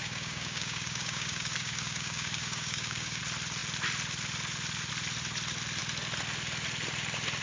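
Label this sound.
ambient noise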